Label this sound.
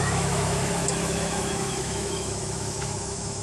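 vehicle engine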